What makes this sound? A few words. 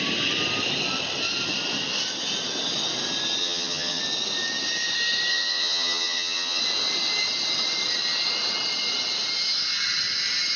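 zipline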